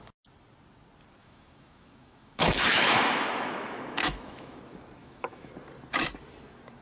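A Winchester 1866 Yellow Boy short rifle in .45 Colt fires a single shot of a 250-grain handload about two and a half seconds in, a sharp crack with an echo that fades over a second or so. Two short sharp clacks follow, about two seconds apart.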